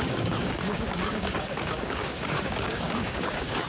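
Running footsteps of a pack of marathon runners on an asphalt road: quick, uneven shoe strikes from many feet at once.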